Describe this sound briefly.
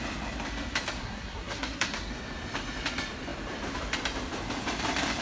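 A train rolling steadily past, a continuous rumble with the wheels clicking over the rail joints.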